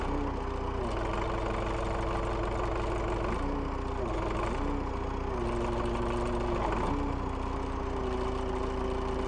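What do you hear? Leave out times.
Perkins 4.236 four-cylinder diesel of a JCB 1400B backhoe running after a cold start. It idles steadily.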